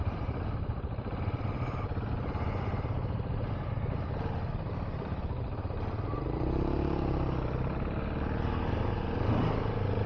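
KTM 690 Enduro R's single-cylinder engine running as the bike is ridden along, with wind rushing over the microphone.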